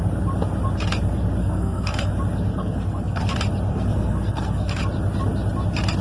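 Steady low hum of an idling vehicle engine. Over it, a bird calls in short, sharp notes about once a second.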